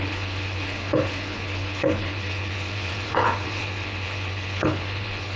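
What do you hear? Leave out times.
Chinese cleaver cutting sea cucumbers on a cutting board. First come a few softer, scraping cuts.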